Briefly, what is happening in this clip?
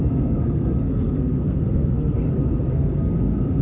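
Airbus A320-200 jet engines at takeoff thrust, heard inside the cabin: a loud, steady rumble with a thin high whine above it through the takeoff roll, lift-off and climb.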